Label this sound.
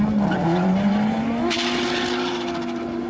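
race car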